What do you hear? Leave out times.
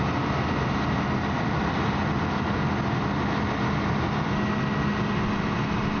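Large engine running steadily, an even drone with a constant low hum and a faint steady whine above it, unchanged throughout.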